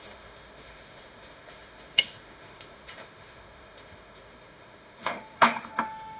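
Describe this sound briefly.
Scattered clinks of a metal fork against a metal frying pan as mashed potato is scooped out, a few of them ringing briefly.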